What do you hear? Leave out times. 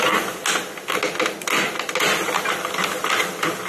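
Light, irregular plastic clicks and taps from the needles of a circular knitting machine as yarn is hand-wrapped zigzag between them during the cast-on.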